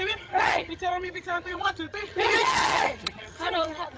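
Girls' rugby team shouting together in a huddle: several voices calling out over one another, then one loud group shout about two and a half seconds in, the team cheer that breaks the huddle.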